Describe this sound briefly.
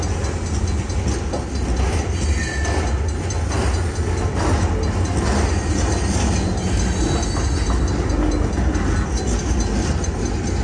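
Freight train of open hopper cars rolling past close by: a steady heavy rumble of steel wheels on rail with scattered clacks and squeaks.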